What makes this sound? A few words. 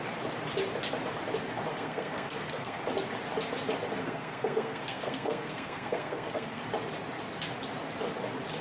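rain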